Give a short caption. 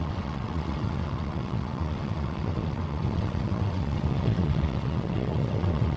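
Steady low rumble of a car driving at highway speed, heard from inside the cabin: road, engine and wind noise, unchanging throughout.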